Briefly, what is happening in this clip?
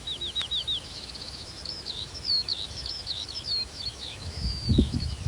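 Several songbirds chirping and trilling steadily.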